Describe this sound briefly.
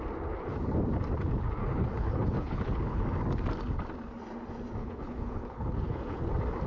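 Wind buffeting the microphone over the rumble of a Trek Powerfly FS electric mountain bike's knobby tyres rolling along a dirt trail, with scattered sharp knocks and rattles from the bike over bumps.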